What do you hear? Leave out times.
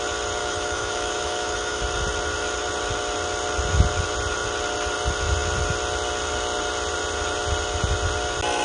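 Heat pump reversing valve's 24-volt solenoid coil buzzing with a steady, terrible hum made of many overtones, the sign that a faulty thermostat is not supplying the coil its proper voltage.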